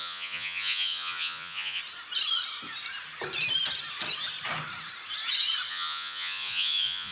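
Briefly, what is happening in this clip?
Many birds calling and chirping, short rising and falling calls repeating throughout, with a few sharp knocks from gear being handled at the trailer.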